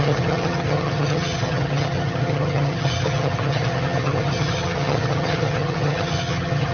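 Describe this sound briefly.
Rotating pan agglomerator mixer running.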